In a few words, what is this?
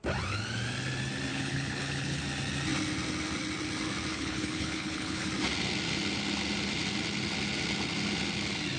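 blender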